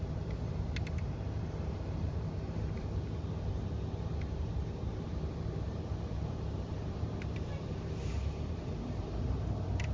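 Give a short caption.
Low, steady rumble of a METRO Blue Line light-rail train in motion, with scattered clusters of sharp clicks and rattles.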